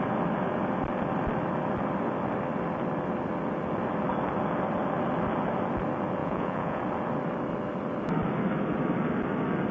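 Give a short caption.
Paramotor trike's Fresh Breeze Monster two-stroke engine and propeller running steadily in cruising flight, with wind over the microphone.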